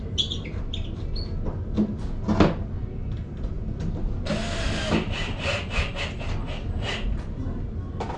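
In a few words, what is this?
drill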